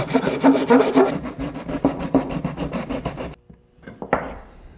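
Hand-sanding a 3D-printed plastic part on a sheet of sandpaper laid flat on a wooden workbench, to flatten the edge that is to be glued: a rhythmic rasping, about three back-and-forth strokes a second. It stops about three and a half seconds in, and a short knock follows.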